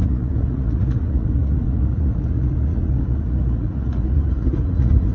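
Motorhome engine and road noise heard inside the cab while driving slowly, a steady low rumble with a few faint clicks.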